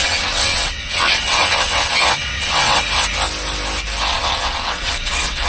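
Electric motor spinning a sanding disc, with the rasp of a small carved wooden figure being sanded against it over a steady low hum. The rasp drops away briefly several times as the piece is lifted and turned.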